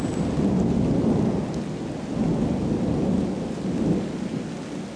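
Rolling thunder rumbling in two long swells, then fading near the end, over steady rain.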